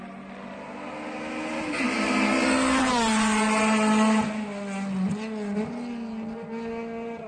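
Honda Civic hillclimb car's K20 2.0-litre four-cylinder engine at high revs, growing louder as the car climbs toward and past, its note dropping in steps about two to three seconds in, then fading as it pulls away.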